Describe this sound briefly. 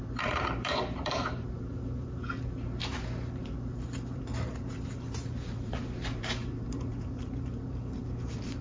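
Light clicks and knocks of small metal engine parts being handled during assembly, scattered and irregular over a steady low hum.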